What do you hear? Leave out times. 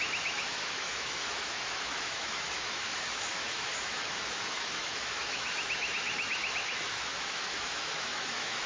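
Waterfall rushing steadily over rocks.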